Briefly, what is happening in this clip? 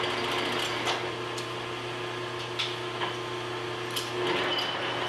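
A few light clicks of the metal lathe's levers being set.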